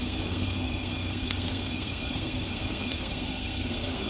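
Open wood fire burning under a large cooking pot: a steady hiss with a few faint crackles about one and a half seconds in and again near three seconds.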